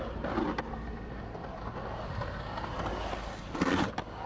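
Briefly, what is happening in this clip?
Skateboard rolling, its wheels rumbling steadily.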